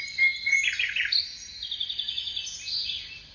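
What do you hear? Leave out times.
Songbirds singing.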